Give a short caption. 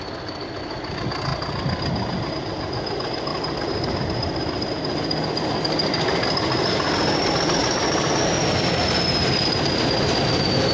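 Class 20 diesel locomotive passing, its English Electric eight-cylinder engine running under a strong high whistle that climbs in pitch as it approaches and slides down as it goes away.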